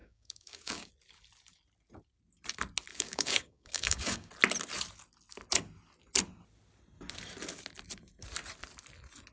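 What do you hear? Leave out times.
Hands squeezing, stretching and folding a large lump of glossy slime mixed with small foam beads: irregular wet squelches with sharp crackling pops of trapped air, broken by a couple of brief quiet gaps.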